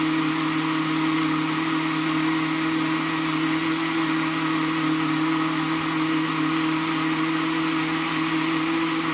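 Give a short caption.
Electric countertop blender running steadily at one speed, grinding soaked rice and water into a fine batter: an even motor whine over a strong low hum, with no change in pitch or level.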